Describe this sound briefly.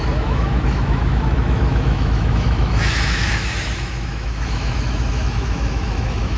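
Diesel engine of a midi coach running as the bus pulls away.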